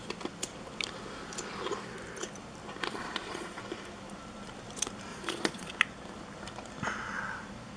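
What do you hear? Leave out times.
Small die-cast toy crane handled on a hard table top: scattered light clicks and taps as fingers grip the metal body and plastic boom and its wheels knock on the surface.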